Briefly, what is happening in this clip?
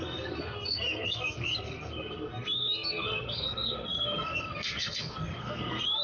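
Oriental magpie-robin singing: a varied run of sharp chirps and quick whistled phrases.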